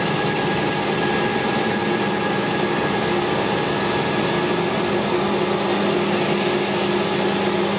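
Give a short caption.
Metal lathe running at a steady speed while the tool takes a facing cut across 100 mm round bar stock: an even machine hum that does not change.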